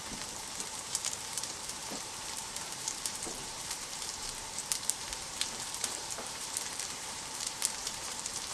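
Panko-breaded rockfish fillet shallow-frying in oil in a cast-iron skillet: a steady sizzle with many small scattered pops and crackles.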